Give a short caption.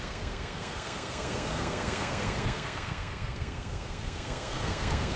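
Sea surf breaking and washing up the beach, swelling and easing, with wind buffeting the microphone.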